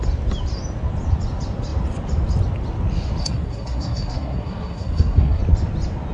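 Outdoor wind buffeting the microphone as a steady low rumble, with a few faint high bird chirps over it and one short chirp near the end.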